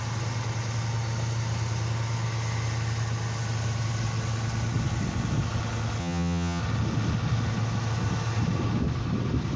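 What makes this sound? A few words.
tractor engine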